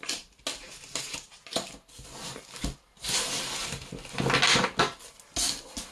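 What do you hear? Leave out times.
Oracle cards being spread and dealt face down onto a wooden table: a run of light taps, slides and clicks.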